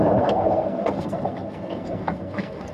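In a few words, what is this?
liquid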